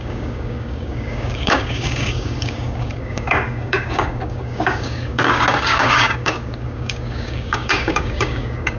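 Small metal parts clicking and clinking as the steel kickstart ramp plate and its loosened bolts are shifted by hand on a Lambretta aluminium chain case cover, with a quick run of rattling clicks about five and a half seconds in.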